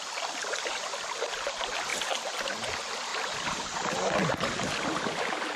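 River water splashing and running, with many small splashes and a louder splash about four seconds in.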